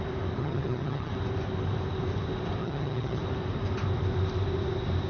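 A steady low mechanical drone, like a running vehicle engine, with a constant hum tone over it.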